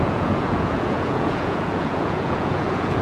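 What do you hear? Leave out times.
Steady wind on the microphone over a low, even rumble of open harbour water, with no separate events.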